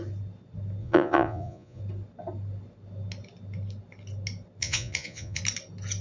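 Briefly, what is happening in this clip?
Metal teaspoons clicking and scraping against glass bowls as cream is scooped from a small glass cup and tapped off into melted chocolate: scattered clinks.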